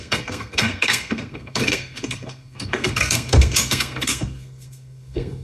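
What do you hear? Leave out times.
A cat climbing a wooden rung ladder.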